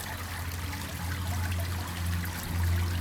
Ruppichteroth, in front of DIY store
at the entrance of the DIY store: different small artifical fountains, water stones etc.
recorded july 1st, 2008.
project: "hasenbrot - a private sound diary"
Germany